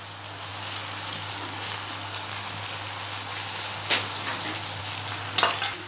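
Chicken and macaroni sizzling steadily in a steel pan on the stove, with two sharp knocks of a utensil against the pan in the second half as ketchup is added and stirred in.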